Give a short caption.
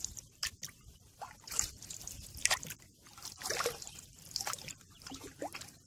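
Canoe paddle strokes on calm water: irregular small splashes, trickling and dripping as the blade dips and lifts.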